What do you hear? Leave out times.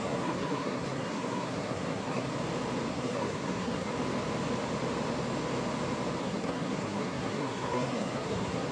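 Steady mechanical drone of a fire truck's engine running at the scene, unchanging throughout, with a faint steady whine running through it.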